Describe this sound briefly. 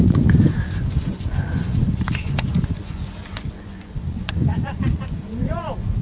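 Wind buffeting the microphone in uneven gusts, a heavy low rumble.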